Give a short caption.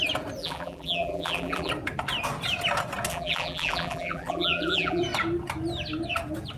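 A flock of chickens and pigeons feeding from a metal dog bowl on concrete: quick pecking taps on the bowl and ground, many high falling peeps, and a short run of low clucking calls.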